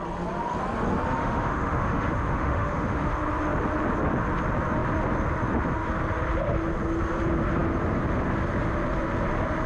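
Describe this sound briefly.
ENGWE X24 e-bike ridden at speed off-road: a steady rush of wind on the microphone and tyre noise.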